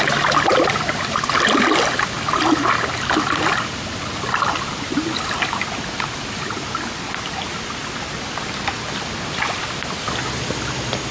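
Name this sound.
water splashing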